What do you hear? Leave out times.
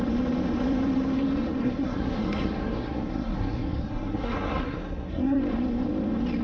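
KTM EXC-F 250 four-stroke single-cylinder dirt bike engine running under way on a dirt track, revs rising and falling with the throttle.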